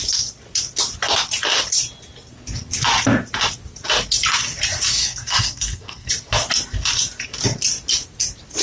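Close-up eating sounds: wet chewing and lip smacks over mouthfuls of rice, in short irregular bursts, with soft sounds of fingers gathering rice on steel plates.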